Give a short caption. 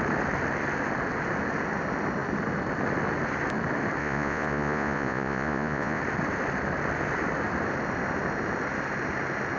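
RC plane's motor and propeller recorded by a camera on board in flight: a steady drone mixed with rushing wind over the microphone, its pitch shifting a little now and then.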